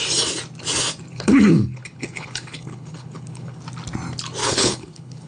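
Close-miked eating: chewing a mouthful of cheese-topped gochujang stir-fried rice, with short wet slurping or sucking sounds at the start, about a second in and near the end. A brief hummed 'mm' comes about one and a half seconds in.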